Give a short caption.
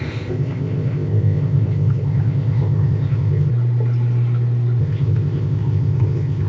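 Nano reef aquarium's filtration running: a steady low pump hum with water trickling in the filter.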